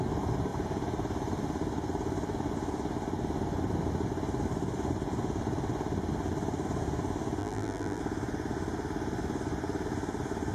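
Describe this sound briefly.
Engine running steadily at an even speed, with a constant low hum and no changes in pitch or load.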